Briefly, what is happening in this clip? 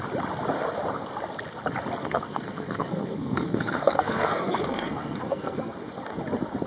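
Water splashing and lapping around a canoe on calm river water: an irregular run of small splashes, drips and paddle dips.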